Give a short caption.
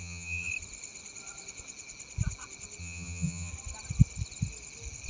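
Night insects: a steady high-pitched cricket trill.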